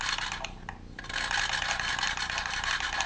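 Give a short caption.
Valve lapping on a Briggs & Stratton 5 HP engine: a hand-cranked mechanical lapping tool spins the valve against its seat with grinding compound, making a gritty grinding.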